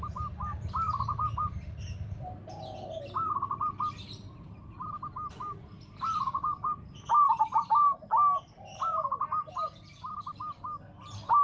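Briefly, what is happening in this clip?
Zebra dove (perkutut) cooing.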